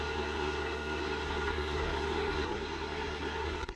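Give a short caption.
A motor-driven machine running with a steady hum and several fixed whining tones.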